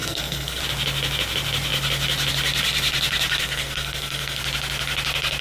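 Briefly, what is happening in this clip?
Edge of a leather wallet piece being rubbed rapidly back and forth by hand, a fast run of even rubbing strokes as the edge is finished. A steady low hum sits underneath.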